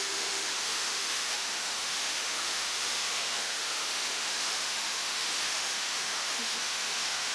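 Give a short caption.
Steady rushing hiss of background noise, even in level.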